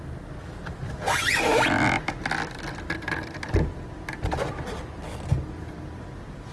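Handling noise as the guitar and camera are moved: a loud rubbing swish about a second in, then scattered light clicks and knocks that die away about halfway through.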